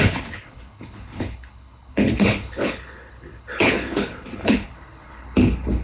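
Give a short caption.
Laptop being handled on a tabletop: a series of separate knocks and taps of its plastic case against the table and under the hands.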